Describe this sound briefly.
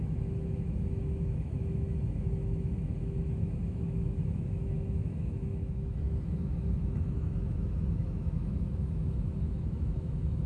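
Jet airliner cabin noise during taxi: a steady low engine rumble heard from inside the cabin, with a hum that pulses at an even pace.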